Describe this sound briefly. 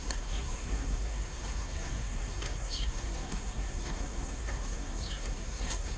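Small garden birds chirping: short, high calls scattered throughout, over a steady high hiss.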